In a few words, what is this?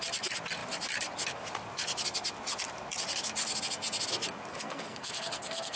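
spray can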